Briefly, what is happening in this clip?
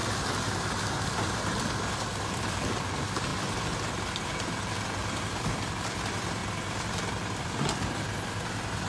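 Mass splashing of hundreds of jumping Asian carp, as they are shocked by an electrofishing boat, makes a dense hiss like heavy rain.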